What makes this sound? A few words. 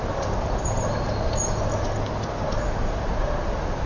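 long-tailed tit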